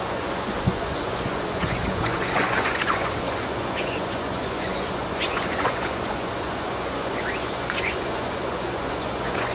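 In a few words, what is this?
outdoor ambience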